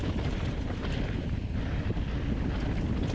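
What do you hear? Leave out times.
Wind buffeting the microphone of a camera riding along on a moving mountain bike: a loud, steady low rumble, with scattered short clicks and rattles from the bike over the trail.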